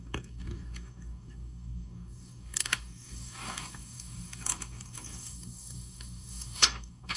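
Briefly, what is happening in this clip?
Packaging being handled during an unboxing: paper or plastic being torn and peeled, with scattered sharp clicks and taps.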